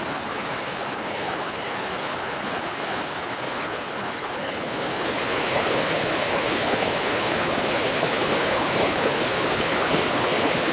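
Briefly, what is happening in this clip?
River water rushing through a rocky gorge.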